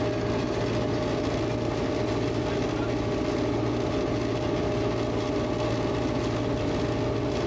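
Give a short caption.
Steady engine and running noise inside the cab of a T-class diesel-electric locomotive.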